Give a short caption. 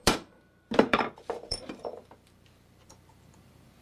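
Small metal clicks and clinks of screw fasteners and hand tools as wooden scales are fitted onto a machete handle.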